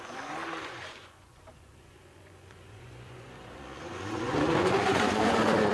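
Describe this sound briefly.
Rally cars driven hard past one after another: engines revving high and changing gear, pitch rising and falling as each one passes, with tyres skidding on loose gravel.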